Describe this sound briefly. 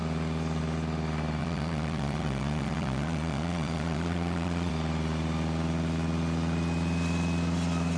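John Deere 1010 crawler track loader's engine running steadily.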